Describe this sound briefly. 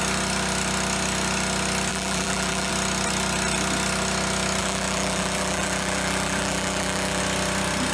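Small gas engine of a Power Fist 1-inch water transfer pump running steadily while it pumps water out through its hose.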